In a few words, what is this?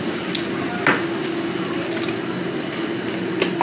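tableware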